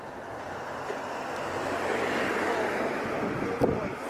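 Road traffic noise: a passing vehicle's tyre and engine hiss swells to a peak about two and a half seconds in, then eases off. A short knock comes just before the end.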